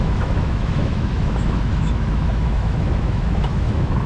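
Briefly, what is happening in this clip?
Steady wind buffeting the microphone on an open boat, a dense low rumble with water noise underneath.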